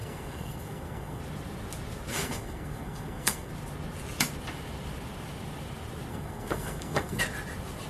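A lighter being clicked to light small tealight candles: a handful of faint, sharp clicks at irregular intervals over quiet room tone.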